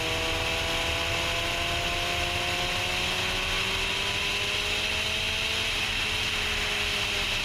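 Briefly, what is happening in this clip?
Sportbike's inline-four engine running at road speed, with heavy wind rush over the microphone.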